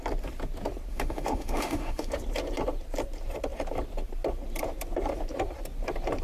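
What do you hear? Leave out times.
Irregular small clicks, taps and rattles of plastic dashboard switches and wiring connectors being handled and worked out of their sockets in a Peugeot 306's centre console.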